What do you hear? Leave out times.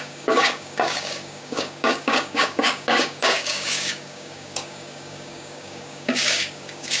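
A spoon knocking and scraping against dishes as thick cottage-cheese casserole mixture is worked from a bowl into a multicooker's nonstick inner pot.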